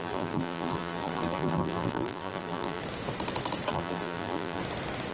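Small irregular plastic clicks and knocks of a VHS cassette and a TV/VCR combo being handled, with one sharp click about two seconds in.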